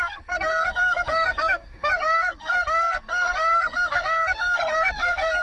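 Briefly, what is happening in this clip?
A large flock of snow geese calling overhead.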